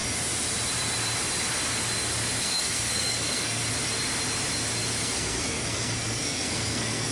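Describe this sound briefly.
Steady, loud machinery din of a steel fabrication shop: a low hum under a continuous hiss.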